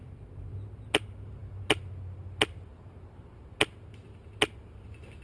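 Airsoft gun firing single shots: seven sharp cracks, roughly one a second.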